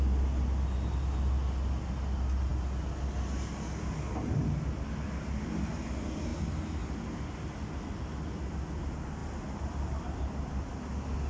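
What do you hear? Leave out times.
Sany SY215C crawler excavator's diesel engine running under load with a deep, steady rumble as the machine works its boom and tracks to come down off a lowboy trailer.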